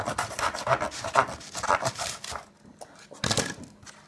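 Gingerbread house being broken and picked apart by hand: dense, irregular scraping and crunching of the hard gingerbread and icing, easing off, then one louder crunch about three and a half seconds in.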